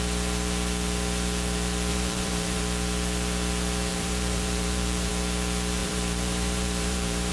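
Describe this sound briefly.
Steady electrical mains hum, a buzz with many evenly spaced overtones, under an even static hiss.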